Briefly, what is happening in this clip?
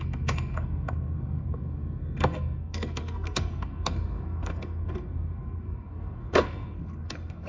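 Small 7/16 wrench tightening a car door mirror's mounting nuts onto their studs: irregular, sharp metal clicks and taps of the wrench on the nut.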